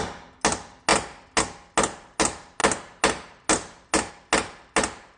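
Hammer striking the head of a bolt threaded into a rear wheel hub assembly: a steady run of about fourteen sharp metal-on-metal blows, a little over two a second, each ringing briefly. The blows are meant to drive out a hub bearing assembly that is rusted fast in its bore.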